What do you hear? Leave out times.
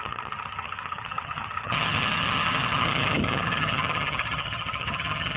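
Swaraj 744 FE tractors' three-cylinder diesel engines running hard under load, their level swelling and easing, as a tractor bogged in deep mud is worked free.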